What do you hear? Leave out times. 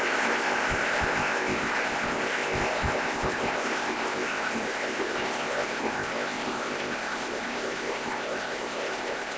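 Water flowing steadily over a small spillway and splashing into the shallow creek below, a constant even rush.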